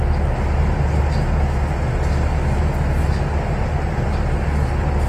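Steady low rumble and hum of background noise with no clear events; it cuts off abruptly at the end.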